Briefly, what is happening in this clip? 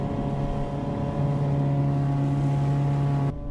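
Small boat's outboard motor running steadily at speed.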